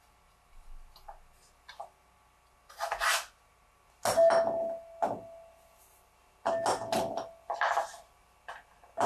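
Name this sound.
glass bowl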